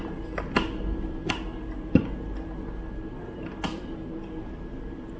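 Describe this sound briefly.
Clear acrylic case panels clicking, tapping and rubbing against each other and the circuit boards as they are pressed and slotted into place around a Raspberry Pi 4B.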